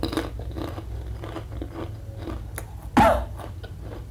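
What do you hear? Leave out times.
Close-up chewing and crunching of crispy spicy fried macaroni, a steady run of crisp crunches and mouth sounds over a low hum.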